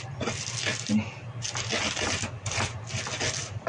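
Spices being ground by hand with a pestle on a flat cobek mortar: repeated rough scraping and grinding strokes, about two or three a second, uneven in force.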